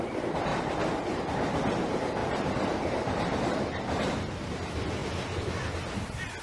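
A train passing, its running noise loud and steady, then fading away over the last couple of seconds.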